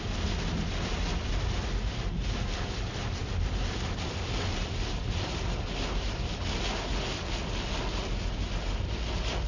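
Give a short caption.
Heavy rain drumming on a car's roof and windshield, heard from inside the cabin while driving, over a steady low rumble of the car on the wet road.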